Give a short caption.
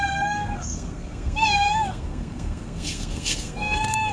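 Female cat in heat meowing over and over.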